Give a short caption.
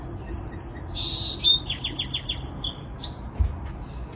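A songbird singing outdoors: a thin held whistle.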